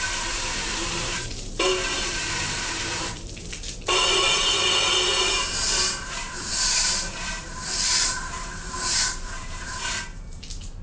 Soundscapes > Urban
Garden Hose in Jet Mode - Cleaning Metal Pet Bowl
Garden Hose in Jet Mode. I am cleaning a quite dirty metallic pet bowl in my suburban yard. A bit of suburban neighbouhood ambience is heard on the background. Recorded with Tascam DR-05X portable mini recorder.
ambience, Garden-Hose, water-fx, water-effect, metal-fx, metal-effect, Water, Metal, Hose, household, cleaning